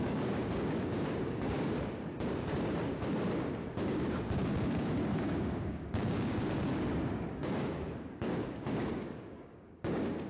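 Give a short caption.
Aerial fireworks barrage.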